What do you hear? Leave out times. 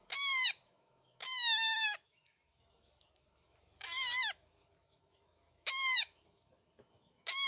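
Baby rose-ringed parakeet calling over and over.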